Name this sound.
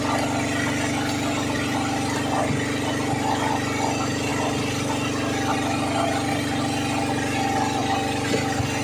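boat engine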